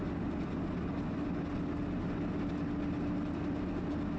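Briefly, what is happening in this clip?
Car engine and tyre noise heard from inside the moving car's cabin: a steady drone with a constant low hum, and a few faint whooshes as oncoming cars pass.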